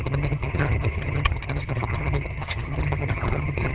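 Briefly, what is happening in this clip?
Loud, steady rush of wind buffeting the microphone and water spraying off water skis being towed at speed, with a deep rumble and many small knocks and splatters throughout.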